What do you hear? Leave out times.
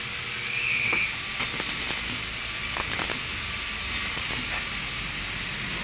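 Stick (arc) welding on steel square tubing: the electrode's arc gives a steady crackling hiss, broken by a few sharp metallic clicks and taps.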